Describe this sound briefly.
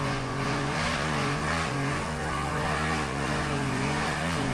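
An off-road vehicle's engine revving, its pitch rising and falling over and over, with several sharp drops and pick-ups.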